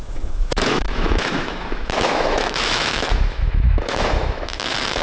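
Aquarius 25-shot fireworks cake firing. Sharp launch shots come roughly every half to two-thirds of a second, with a short pause near the middle, and each is followed by a hissing, crackling burst of glittering stars.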